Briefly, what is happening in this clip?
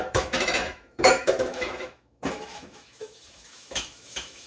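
Kitchenware clattering while a can of kidney beans is drained and rinsed.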